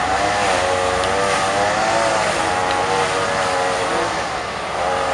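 Diesel engine of a CrossCountry HST Class 43 power car working as the train pulls away, its pitched engine note wavering up and down. The note dips briefly about four and a half seconds in and then returns.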